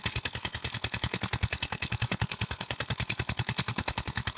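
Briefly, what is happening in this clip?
Small Petter diesel engine running steadily, driving a tube well pump, its exhaust beating out a rapid, even thump. Water splashes from the pump's outlet pipe into the channel underneath.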